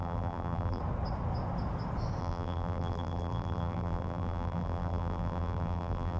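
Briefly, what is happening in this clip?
Steady low outdoor background rumble.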